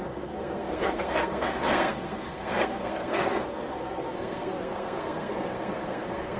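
Handheld gas torch flame hissing steadily as it heats a hardened steel punch to temper it to blue. A few short, louder rushes of noise come between about a half and three seconds in.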